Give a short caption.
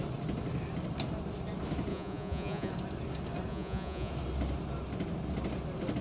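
Steady engine and tyre noise heard from inside a moving vehicle on the road, with scattered light clicks and rattles.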